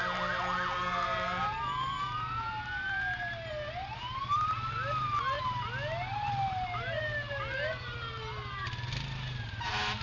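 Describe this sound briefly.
Fire truck sirens wailing as the trucks pass slowly, several rising-and-falling sweeps overlapping.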